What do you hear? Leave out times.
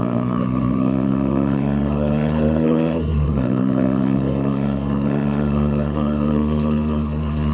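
Junak M11 Cafe motorcycle engine, heard close up from the bike, under way in city traffic. The revs climb and drop sharply at each gear change, several times over, and between shifts they build slowly and ease off again as the bike speeds up and slows.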